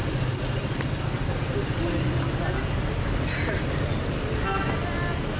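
City street traffic: a steady low rumble of vehicle engines, with snatches of passers-by's voices.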